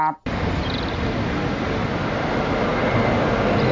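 City street traffic with a red double-decker bus driving past: a steady rumble of engine and road noise, with a few faint high chirps.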